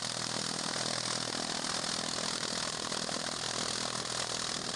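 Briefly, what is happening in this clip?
Piston engine and propeller of a Cessna high-wing single-engine light aircraft running steadily on the ground before take-off.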